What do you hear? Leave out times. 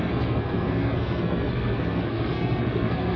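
Steady low mechanical hum over a rushing hiss, even and unbroken, like a fan or motor running.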